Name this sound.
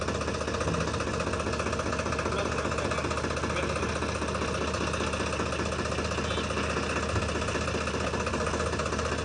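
tractor engine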